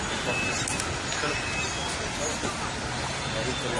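Steady outdoor background noise with faint distant voices and a single sharp click about a second in.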